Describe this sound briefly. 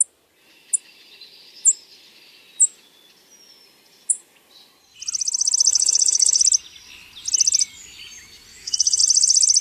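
Chipping sparrow: a few single high chip notes.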